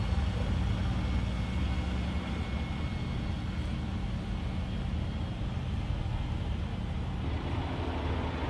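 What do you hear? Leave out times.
Car engines running steadily at low revs.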